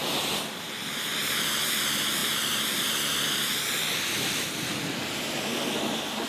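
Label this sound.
pressure washer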